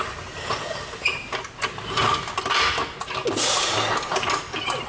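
Irregular metal clicks, knocks and scrapes as the differential and its stub shaft are worked into place from under the car, with a short squeak about a second in.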